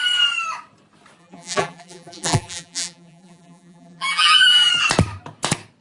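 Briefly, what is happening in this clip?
Pneumatic brad nailer firing nails into hardwood frame strips: sharp shots scattered through, several in quick runs.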